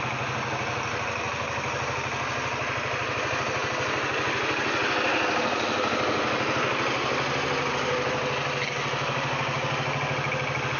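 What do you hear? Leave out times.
Kamco two-wheel power tiller's single-cylinder diesel engine running steadily as the tiller is driven across a layer of straw.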